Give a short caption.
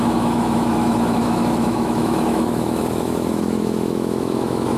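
Diesel engine of a loaded Hino 500 cargo truck labouring up a steep grade in low gear.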